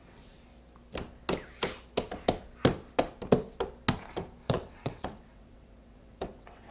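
Small hands slapping a wooden tabletop: a quick, irregular run of about fifteen slaps between one and five seconds in, then a single slap about a second later.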